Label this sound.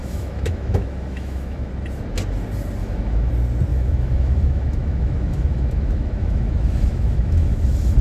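car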